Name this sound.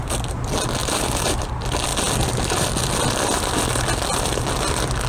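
plastic bag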